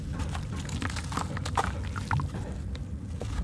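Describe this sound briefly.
A wet, soft sand-cement lump crunching and crumbling in bare hands, with an irregular run of gritty crackles and wet squishes as bits fall and splash into water.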